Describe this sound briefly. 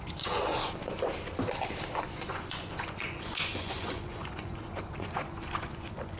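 Barbacoa burrito being bitten and chewed close to the microphone, with irregular mouth clicks and soft crunches.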